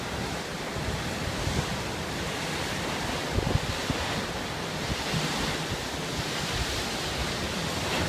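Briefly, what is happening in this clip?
Ocean surf washing against the cliff below, with wind buffeting the microphone in gusts.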